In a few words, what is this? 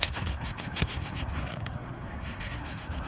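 knife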